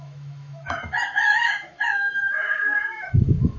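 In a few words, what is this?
rooster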